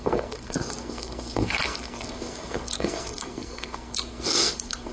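Close-miked mouth sounds of tasting an iced cola: a sip, swallows, and small lip and tongue smacks. A dull knock about one and a half seconds in as the plastic cup is set down on the tray, and a short hissing breath near the end.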